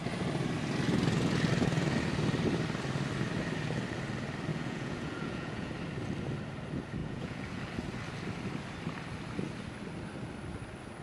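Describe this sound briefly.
Motorcycle engine running under way, its pitch rising and falling as the speed changes.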